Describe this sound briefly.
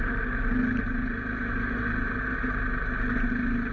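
Enduro motorcycle engine running at a steady, even pace while riding on a gravel track, with a constant rush of noise and small ticks from the loose surface.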